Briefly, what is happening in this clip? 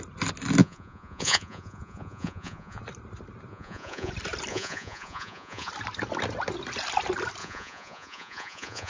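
A run of sharp clicks as scissors snip through small bait fish.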